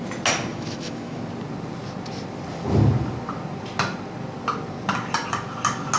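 Metal spoon stirring batter in a glass bowl: a few light taps early, a low dull thump about halfway, then a quick run of light clinks of the spoon against the glass.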